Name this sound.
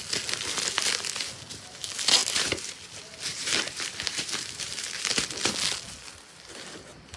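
bubble wrap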